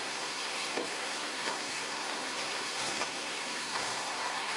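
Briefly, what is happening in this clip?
A 1997 Fadal VMC4020 CNC vertical machining center is running, with a steady mechanical whir and a constant high tone throughout.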